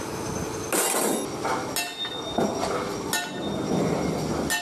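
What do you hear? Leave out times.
A sledgehammer striking a steel strip held on a round iron die, a dozen or so separate blows at irregular intervals, each ringing with a metallic clink.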